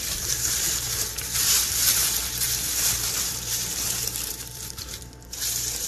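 Thin plastic glove crinkling on a hand as a strawberry is dipped and rolled in powdered gelatin mix in a plastic bowl.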